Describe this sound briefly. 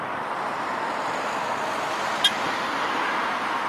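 Steady street traffic noise from passing cars, with a tram rolling toward the crossing on its rails.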